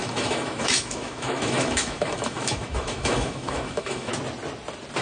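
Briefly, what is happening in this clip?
Pistol shots fired in slow target practice.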